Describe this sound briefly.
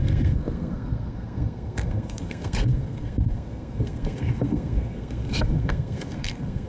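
Fillet knife working through mahi on a cleaning surface.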